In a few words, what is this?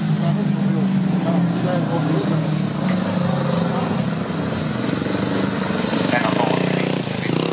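motorcycle engine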